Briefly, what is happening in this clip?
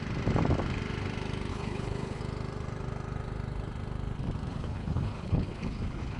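Engine-driven water pump running steadily at constant speed, pumping water out of the flooded culvert into the canal.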